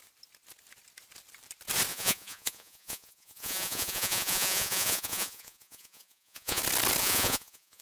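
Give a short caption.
Knife clicking and chopping on a plastic cutting board while slicing meat and chopping garlic.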